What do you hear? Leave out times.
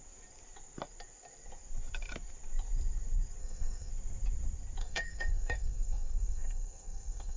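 A wooden mallet knocking a hot twisted steel bar against the anvil as it is bent into a handle: about ten sharp blows spaced irregularly, each with a slight metallic ring. Under them run a steady high trill of crickets and a low rumble.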